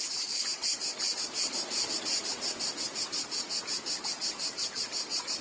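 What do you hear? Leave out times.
Cicadas singing in the summer heat.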